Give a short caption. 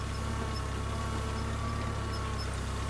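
Farmall Cub tractor's small four-cylinder flathead engine running steadily.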